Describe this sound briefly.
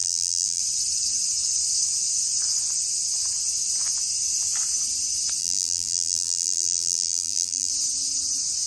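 A steady, high-pitched chorus of insects chirring without a break, with a low rumble underneath.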